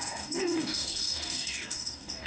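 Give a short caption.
Six-week-old Siamese/Balinese kitten meowing.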